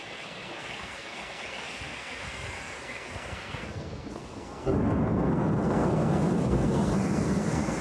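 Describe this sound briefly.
Heavy rain pouring in a windy thunderstorm, a steady hiss.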